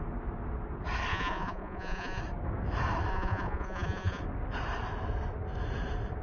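A man panting hard in heavy, voiced breaths, about seven of them roughly a second apart, over a steady low rumble.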